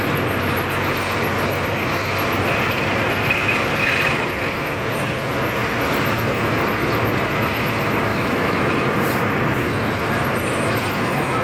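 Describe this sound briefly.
Steady city traffic and road noise of a vehicle driving through streets, an even rumble and hiss.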